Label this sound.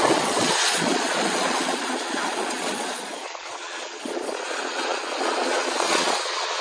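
ocean waves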